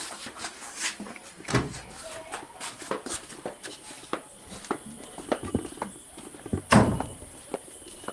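Irregular light clicks and taps from a plastic tub being handled, with a mouse trapped inside, and two heavier knocks about one and a half seconds in and about seven seconds in.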